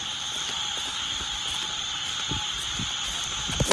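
A steady, high-pitched nighttime wildlife chorus, calling insects and frogs in a continuous drone. A few soft thuds come in the second half, and a sharp knock just before the end is the loudest sound.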